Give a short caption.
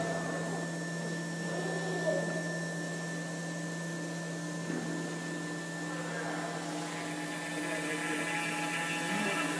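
5-axis CNC router's spindle running at about 10,000 rpm while machining a foam mould: a steady, even hum.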